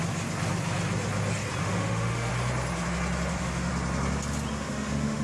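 Heavy truck engine running as the truck wades through a muddy river, its pitch stepping up a little a couple of times, over a steady rush of churning water.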